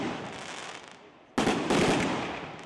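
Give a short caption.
Fireworks display going off in rapid barrages.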